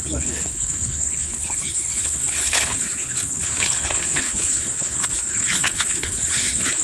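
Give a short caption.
Outdoor ambience dominated by a steady, high-pitched insect drone, over a low rumble and faint distant voices.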